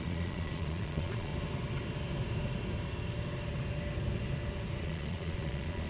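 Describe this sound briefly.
Gas furnace's draft inducer motor running with a steady hum.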